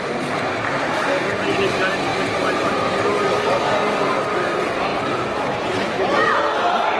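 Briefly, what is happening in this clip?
Many overlapping voices and shouts from athletes, referees and onlookers at an arm-wrestling table, running on without a pause.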